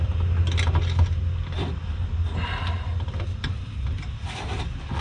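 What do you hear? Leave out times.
Irregular metallic clicks, knocks and scrapes as a steel sway-bar mounting bracket is bent and forced by hand around its bushing on the rear beam of a VW Mk4.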